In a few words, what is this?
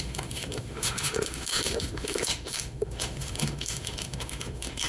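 foil wrapper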